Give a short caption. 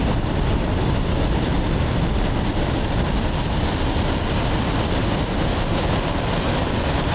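Very rough sea in a storm surge: waves breaking and foaming up a sand beach, a loud steady roar with a deep rumble underneath.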